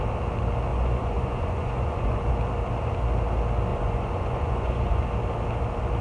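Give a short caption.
A metal bow rake lightly scraping and scratching through loose topsoil over a steady background hum.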